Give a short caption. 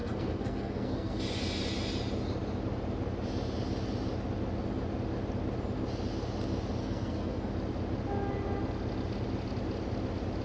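Diesel train engine running steadily, a low hum at an unchanging pitch.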